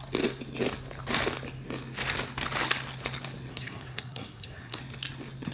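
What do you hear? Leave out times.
Close-miked crunching and chewing of salsa-dipped tortilla chips.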